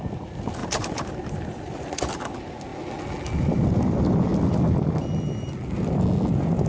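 Wind buffeting the microphone and road rumble while moving alongside an electric unicycle at speed, swelling and easing in gusts. A couple of sharp clicks about a half and one and a half seconds in, and a short beep about four and a half seconds in.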